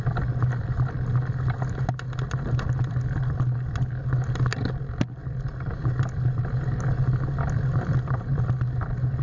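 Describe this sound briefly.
Mountain bike riding a rough dirt trail, heard through a bike-mounted action camera: a loud, steady low rumble of wind and vibration on the microphone, with frequent clicks and knocks as the bike jolts over bumps.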